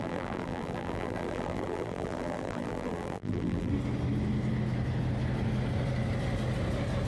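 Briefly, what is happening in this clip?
A diesel locomotive hauling old passenger coaches passes slowly, its engine humming steadily over the noise of the wheels on the rails.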